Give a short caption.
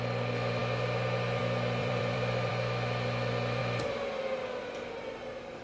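Rebuilt Craftsman 1 hp single-phase capacitor-start two-pole induction motor, with freshly cleaned and re-lubricated sleeve bearings, switched on with a click and coming up to speed almost at once.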